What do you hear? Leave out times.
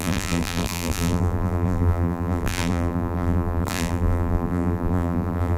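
Keystrokes on a Keychron K1 v4 low-profile mechanical keyboard with Gateron red switches.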